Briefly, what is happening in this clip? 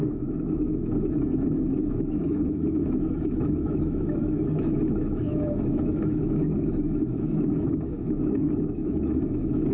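Ultra4 off-road race car's engine running loud and steady as the car drives, heard close from the car itself.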